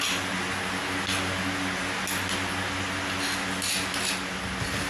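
Kitchen work sounds: about seven short, sharp clicks and scrapes at irregular intervals over a steady low hum.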